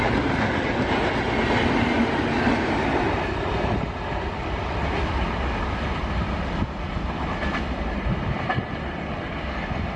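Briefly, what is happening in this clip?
Express passenger train's coaches rushing past at high speed close by, with loud, steady noise of wheels on the rails.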